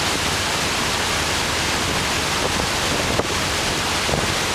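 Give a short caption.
Steady rushing noise aboard a moving boat, the wake water and wind on the microphone blending into an even hiss.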